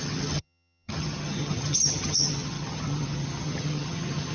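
Steady low outdoor background rumble that drops out completely for about half a second about half a second in, with two short high-pitched chirps about one and a half seconds in.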